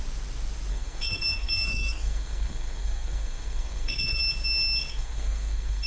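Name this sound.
multimeter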